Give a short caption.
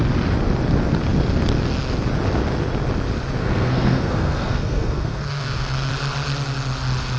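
Quadcopter drone's motors and propellers humming steadily, with wind noise on the microphone.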